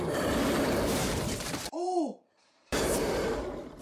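Film soundtrack of a chaotic attack scene: loud, dense crashing and splintering noise. About halfway through comes a short cry that rises then falls, then a brief gap before the crashing resumes.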